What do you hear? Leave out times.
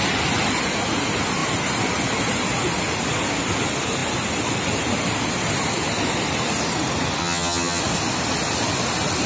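Rushing white water of a swollen, muddy mountain river pouring through rapids and over a weir.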